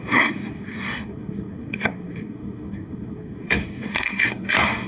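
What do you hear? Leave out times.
Kitchen knife chopping pears on a thin plastic cutting board: irregular sharp knocks as the blade strikes the board.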